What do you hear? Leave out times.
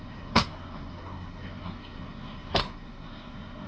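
Utility knife scoring the metal face of a peel-and-stick backsplash tile along a straight edge.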